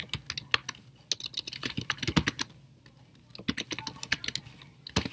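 Typing on a computer keyboard: quiet runs of quick key clicks broken by short pauses, with one sharper keystroke near the end.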